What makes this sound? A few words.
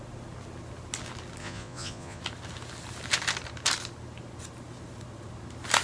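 book pages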